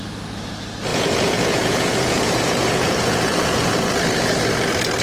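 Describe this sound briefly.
Toyota LandCruiser 200 Series twin-turbo V8 diesel idling steadily on its first run after a water pump and thermostat replacement.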